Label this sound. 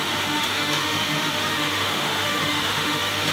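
stand mixer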